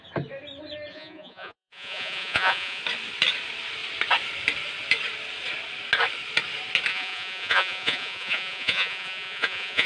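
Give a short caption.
Chopped pork sizzling as it fries in a wok over a wood fire. A metal spatula stirs it, clicking and scraping against the wok many times at an irregular pace.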